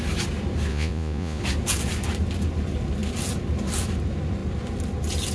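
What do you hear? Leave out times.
Hand-held spray bottle misting potted seedlings: a series of short, sharp spritzes at irregular intervals, over a steady low hum.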